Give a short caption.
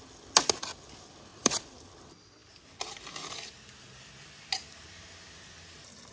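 Cooking sounds from large aluminium pots.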